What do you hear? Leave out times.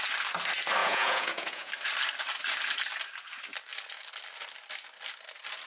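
Kitchen tap running into a glass measuring cup of clams at a stainless steel sink, with the shells clattering and rubbing against each other as they are rinsed.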